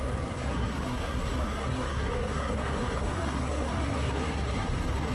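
Semi-truck's diesel engine idling steadily while parked.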